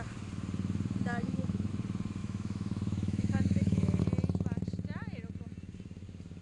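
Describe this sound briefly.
Small motorbike engine running while under way.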